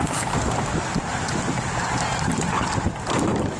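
Irregular knocks and thumps of a rider on a mat sliding down a giant carnival slide, the camera jolting over the slide's bumps, with a louder burst of noise a little after three seconds.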